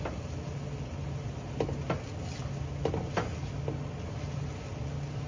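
Silicone spatula stirring and tossing noodles in a hot stainless steel frying pan, with several light knocks of the spatula against the pan over faint sizzling. A low steady hum runs underneath.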